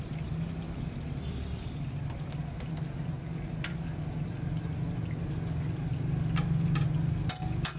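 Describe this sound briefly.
Oil sizzling on a large flat griddle as raw chapli kabab patties fry, over a steady low hum.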